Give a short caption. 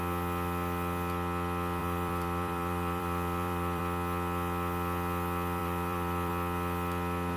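Small Dinair airbrush makeup compressor running, a steady electric hum, supplying air to the airbrush gun as foundation is sprayed.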